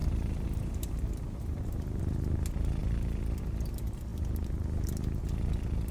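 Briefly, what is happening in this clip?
A cat purring steadily, a low continuous rumble, with the sharp crackles and pops of a fireplace scattered over it.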